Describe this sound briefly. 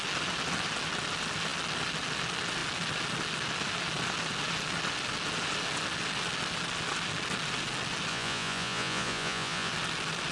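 Cessna 172N in flight: its four-cylinder Lycoming engine running steadily under a constant rush of wind over a camera mounted outside the airframe.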